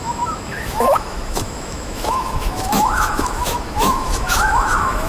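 A small animal making soft squeaky calls: a short one about half a second in, then a run of rising, stepping squeaks in the second half. Under them are a faint steady high hum and scattered light ticks.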